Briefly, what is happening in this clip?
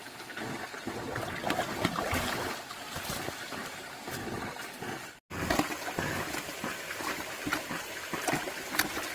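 Water trickling and splashing, with many small splashes over a steady wash.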